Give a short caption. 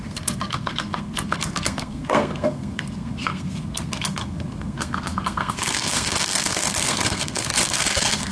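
Plastic courier mailer pouch being slit open with a blade and torn, the plastic crinkling and crackling as it is handled.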